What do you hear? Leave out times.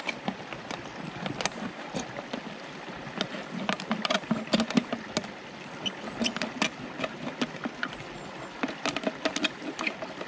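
Carbon-steel knife cutting through a thin plastic water bottle, the plastic giving many irregular sharp crackles and clicks. Behind it, the steady rush of a stream.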